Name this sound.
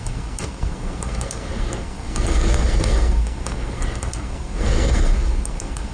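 stylus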